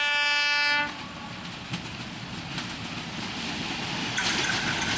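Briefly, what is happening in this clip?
Diesel train horn.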